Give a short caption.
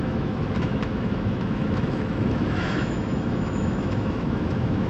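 Steady engine and road noise of a moving vehicle.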